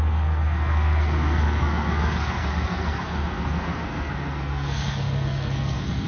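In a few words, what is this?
vehicle engine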